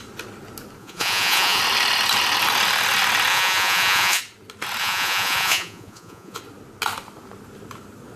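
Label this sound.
film camera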